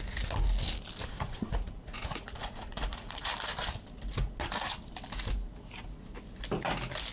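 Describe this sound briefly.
Foil Panini Contenders football card packs being torn open and crinkled by hand, in repeated noisy bursts of wrapper rustling.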